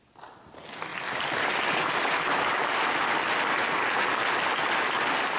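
Audience applauding at the end of a choral and orchestral performance: clapping breaks out about half a second in, swells over a second or so, then holds steady.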